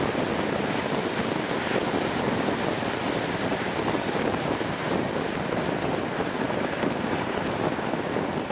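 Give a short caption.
Steady running noise of a train hauled by a DB V100 (class 212) diesel locomotive, heard at an open coach window: a continuous rumble of wheels on rails mixed with wind rushing past the microphone.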